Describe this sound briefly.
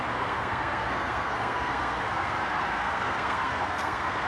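Steady hum of distant road traffic, even and unbroken, with no calls from the birds.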